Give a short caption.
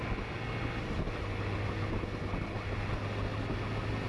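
Motorcycle engine at speed, revving up through the gears again and again, each rising pitch dropping back at a shift, over a loud rush of wind and road noise. Short steady high tones come and go over it several times.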